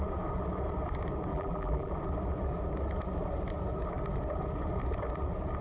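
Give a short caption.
Steady rush of wind and tyre noise picked up by a bicycle-mounted camera while a road bike rolls along a wet road at about 30 km/h.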